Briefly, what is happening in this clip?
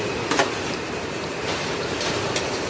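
Chopped onion sizzling in oil in a stainless-steel pot, with a spoon clicking against the metal pot a few times as it is stirred.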